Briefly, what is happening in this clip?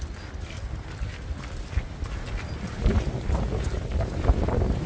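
Outdoor walking sound.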